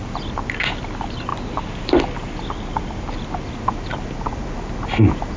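Pen writing on paper at a wooden table: faint scattered scratches and ticks, with three short louder knocks about a half, two, and five seconds in.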